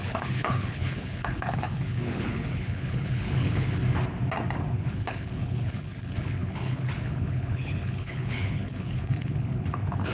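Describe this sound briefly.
Cubed beef sizzling in hot oil in a stainless steel pan as it is sautéed with garlic and onion, a steady hiss with a few clicks of stirring against the pan.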